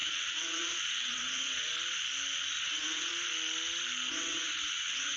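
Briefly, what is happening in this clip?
Chorus of frogs calling after rain: a dense high-pitched chorus with deep croaks repeated in short rising runs.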